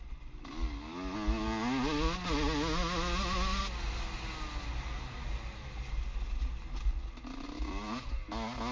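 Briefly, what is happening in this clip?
Enduro motorcycle engine revving up and dropping back over and over as the bike accelerates and slows, with steady wind rumble on the bike-mounted action camera's microphone and a few knocks from bumps.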